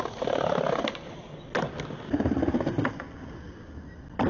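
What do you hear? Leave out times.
Skateboard wheels rolling on paving, broken by sharp pops and clacks of the board as the tail snaps and the board lands, four cracks in all.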